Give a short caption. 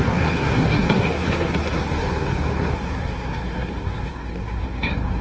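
Kubota M6040 tractor's diesel engine running steadily as it pulls a disc harrow through the soil. It fades and grows again as the tractor moves off and comes back.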